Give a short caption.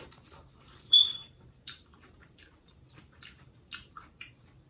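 Close-up eating sounds: scattered wet chewing and mouth clicks as sauce-coated corn on the cob is bitten and chewed.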